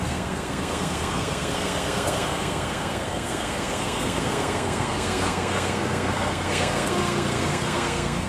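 Steady background rumble and hiss with a constant low hum, with no distinct events standing out.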